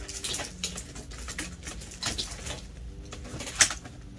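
Hands rummaging through books and papers on a desk, with scattered small knocks and rustles. A short low steady tone comes twice, near the start and past the middle.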